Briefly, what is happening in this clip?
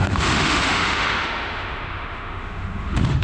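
Aerial firework shells going off in rapid succession: a dense run of sharp bangs over a continuous crackling hiss from the bursting stars.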